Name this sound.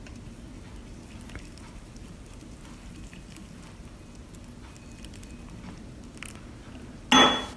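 cutlery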